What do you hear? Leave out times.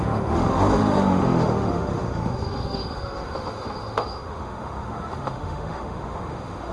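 A motor vehicle passing close by.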